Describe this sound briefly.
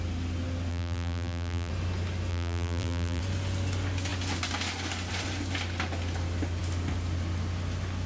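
Sumitomo SH200 hydraulic excavator's diesel engine running steadily as the machine works.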